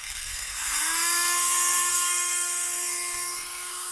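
Proxxon mini rotary tool switching on about a second in, its whine rising quickly and then running at a steady high pitch as its metal-drilling bit bears on soft aluminium sheet.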